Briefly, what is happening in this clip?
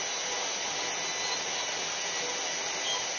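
CNC router spindle running at steady speed while the machine carries a V-bit through an engraving pass in wood, a constant whining hum with a few sharp ticks along the way.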